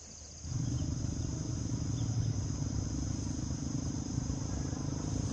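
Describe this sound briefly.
Insects chirring in a steady, high, even drone.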